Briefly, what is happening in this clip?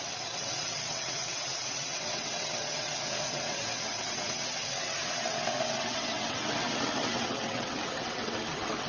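The 7 hp four-stroke petrol engine of a Kawasaki VMTB70 walk-behind flail mower running steadily at a constant speed.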